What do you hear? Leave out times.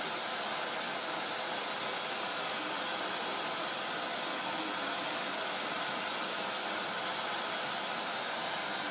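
Vacuum cleaner running steadily as its floor brush is run through a cat's fur on a carpet: a loud rush of air with a thin high whine over it, swelling slightly a couple of times.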